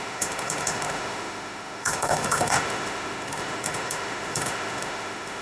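Computer keyboard typing: short, scattered runs of key clicks, the busiest and loudest run about one and a half to two and a half seconds in.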